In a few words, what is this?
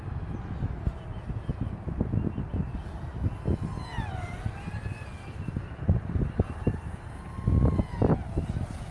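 wind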